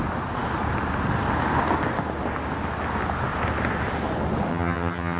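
1978 Volkswagen T2 bus's air-cooled flat-four engine running as the van drives slowly by: a steady rumble with no sudden changes.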